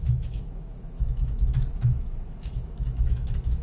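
Typing on a computer keyboard: quick key clicks with dull low thumps, coming in short runs with brief gaps.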